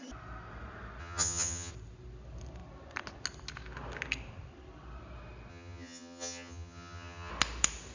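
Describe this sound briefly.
Small plastic glitter pots clicking and tapping as they are handled and their lids opened.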